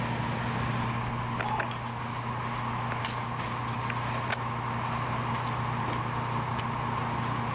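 A fire truck's diesel engine runs at a steady speed, making a continuous low drone with a higher hum above it. A few light clicks and knocks of gear and hose handling sound over it.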